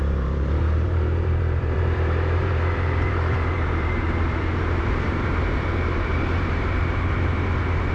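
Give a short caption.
Motorcycle engine running as the bike is ridden along a road.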